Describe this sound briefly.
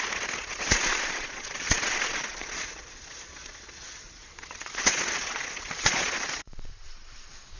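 Hand threshing of paddy.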